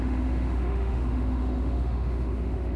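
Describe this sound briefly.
Loram rail grinder train passing close by, its engines running and its grinding units working the rails with a loud, steady noise.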